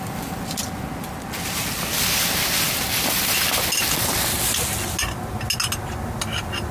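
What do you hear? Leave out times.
Cooking at a cast-iron pot on a wood stove: water hisses in several long stretches as it goes into the pot, with sharp clinks and knocks of utensils and pieces dropped in between.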